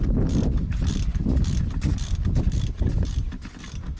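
Hand ratchet clicking in repeated short strokes, about two to three a second, as a coil-spring nut on a suspension strut is wound off to release the spring. The strokes grow sparser and quieter near the end.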